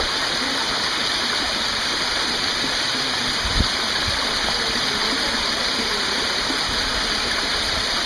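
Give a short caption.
Steady rush of a tall canyon waterfall. Early on, two loud, high, steady tones break over it.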